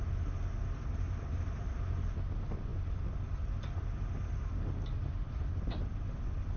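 Strong wind buffeting the microphone, a loud steady low rumble, over the tugboat's diesel engines running under way. A few faint ticks come through in the middle.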